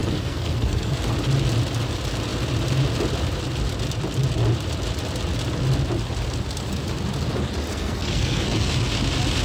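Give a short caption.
Rain on a moving car's windshield and roof, heard from inside the cabin over a steady low engine and road rumble.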